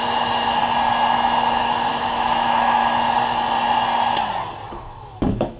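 1500-watt heat gun blowing steadily with a hum, heating the clear sole-protector film so it works itself down onto the sole; it is switched off about four seconds in and its fan winds down with a falling tone. Two sharp knocks follow about a second later.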